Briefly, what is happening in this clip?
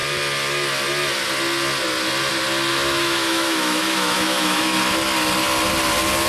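Modified 4x4 pulling truck engines: first a deep, steady running engine.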